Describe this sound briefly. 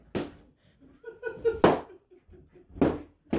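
Rubber party balloons bursting one after another as a West Highland white terrier bites into them.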